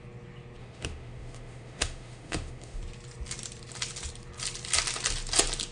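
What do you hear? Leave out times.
Panini Prizm trading cards being flipped through and handled by hand.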